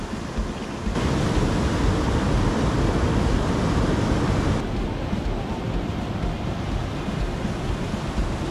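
Rushing water of a mountain stream, a steady rush that gets louder abruptly about half a second in and drops back to its earlier level abruptly about four and a half seconds in.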